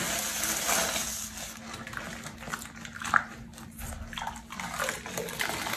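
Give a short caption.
A soapy porous bath sponge squeezed and kneaded by hand in sudsy water: irregular wet squelching and the crackle of lather. A faint steady hum runs underneath.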